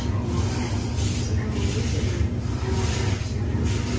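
Safety razor strokes scraping through lathered stubble: several short, faint scratchy strokes over a steady low hum.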